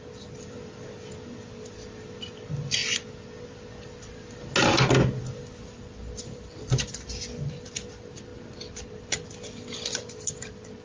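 Hands handling small hard plastic and metal parts: scattered light clicks and taps, with a quick rattle of several clicks about halfway through that is the loudest moment.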